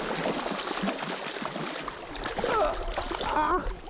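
A hooked trout thrashing and splashing at the water's surface as it is played. A person's voice calls out over the splashing in the last second or so.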